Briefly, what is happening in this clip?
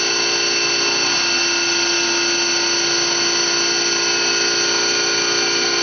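CNC mill spindle running a 1/4-inch three-flute cobalt end mill at about 5900 rpm, cutting aluminum steadily under a hiss of air blast.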